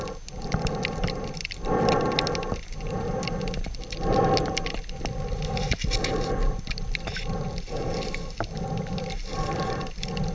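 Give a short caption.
Muffled underwater noise heard through a waterproof camera housing.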